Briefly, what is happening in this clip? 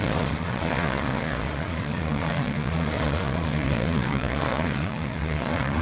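Lockheed Martin F-35 Lightning II fighter jet in flight, its single Pratt & Whitney F135 turbofan giving a steady jet roar.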